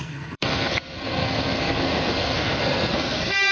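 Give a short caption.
CC 201 diesel-electric locomotive rumbling as it moves along.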